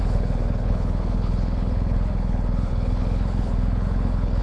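BMW R1250GS Adventure's boxer twin engine running steadily as the bike rolls along slowly, with a low, evenly pulsing exhaust note.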